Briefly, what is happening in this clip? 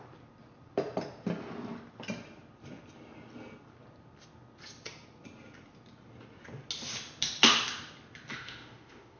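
Close-miked eating sounds: chewing and mouth noises, with a few light clinks and rustles as dishes and a small sauce cup are handled.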